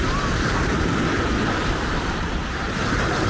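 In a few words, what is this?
ocean waves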